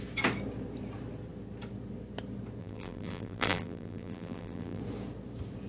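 Metal knife and fork clinking against a plate: a sharp clink about half a second in and a louder one about three and a half seconds in, with a few light taps between.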